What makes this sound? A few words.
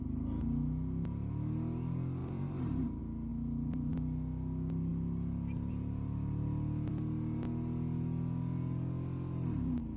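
truck engine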